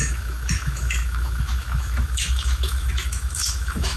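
Close wet chewing and lip smacking of a person eating fried noodles with squid and octopus, in irregular short smacks. A steady low hum lies underneath.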